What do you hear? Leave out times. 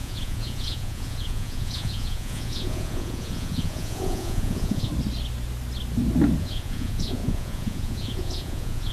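Many short, high bird chirps repeating throughout over a steady low hum.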